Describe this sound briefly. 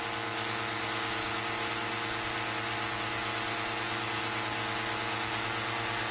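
Paramotor engine and propeller running steadily at constant cruise power in flight.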